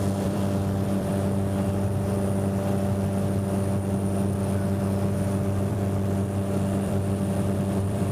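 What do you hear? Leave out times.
Ski plane's propeller engine running steadily: a loud, even hum with a low tone that holds without change.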